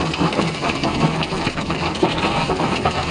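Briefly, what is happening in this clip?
Hailstones rattling rapidly and densely on a car's body and windscreen.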